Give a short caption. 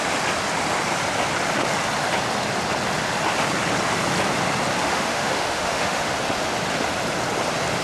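Steady rushing of a flowing river, with a few faint ticks now and then.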